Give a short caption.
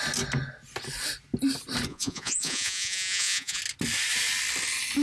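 Irregular clicks, knocks and rustling from a person moving about inside a wardrobe and bumping its panels.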